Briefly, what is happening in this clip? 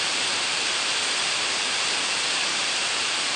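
Steady rain falling on wet tiled paving: an even, unbroken hiss.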